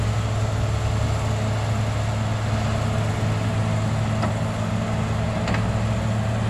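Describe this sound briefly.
Heavy diesel engines of a wheel loader and a bulldozer running under load as they tow a stuck vacuum truck through sand.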